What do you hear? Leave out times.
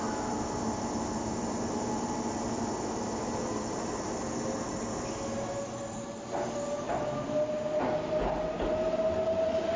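Kintetsu 23000 series Ise-Shima Liner electric express train standing at a platform, with a steady hum and hiss from its onboard equipment.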